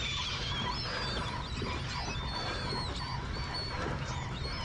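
Many birds calling at once: a chatter of short, high chirps and whistles overlapping one another, over a steady low rumble.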